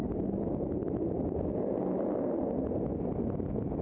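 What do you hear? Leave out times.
Wind blasting across an on-ride camera's microphone, mixed with the rumble of the Incredible Hulk steel roller coaster train running along its track at speed; a steady, loud roar.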